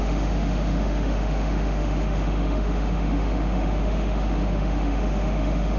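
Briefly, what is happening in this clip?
Steady low hum of the Syil X5 Pro CNC milling machine, running idle while its head is jogged with the handwheel pendant. It is even and unchanging, with no cutting or impacts.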